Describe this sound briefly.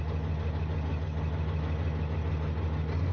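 Heavy diesel engine of a construction machine running steadily at a low, even speed.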